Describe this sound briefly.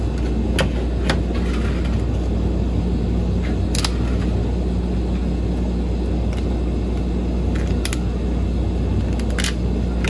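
Cooked crab shells being cracked and picked apart by hand: irregular sharp clicks and cracks, about a dozen.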